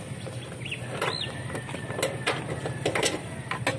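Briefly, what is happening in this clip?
Sharp metal clicks and taps of a hand tool working on a scooter's rear shock absorber mount, about seven of them, irregularly spaced.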